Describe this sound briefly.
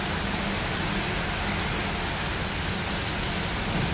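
Rotating wash brushes of a Tammermatic T700 automatic car wash scrubbing a car amid running water.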